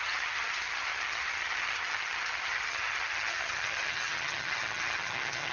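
Large audience applauding steadily, a dense wash of many hands clapping. A low sound swells up under the clapping from about halfway through.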